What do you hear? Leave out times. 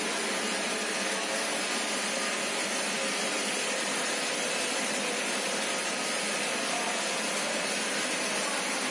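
Olive oil mill machinery running steadily: a loud, continuous, even din with a few faint steady tones and no breaks.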